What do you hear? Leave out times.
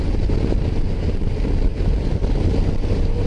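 BMW motorcycle engine running steadily at cruising speed, a low, even rumble mixed with road and wind noise.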